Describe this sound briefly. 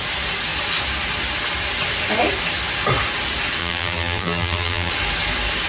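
Diced chicken breast, onions and garlic frying in hot olive oil in a large frying pan: a steady sizzle, with scattered knocks and scrapes of the utensil stirring the pan.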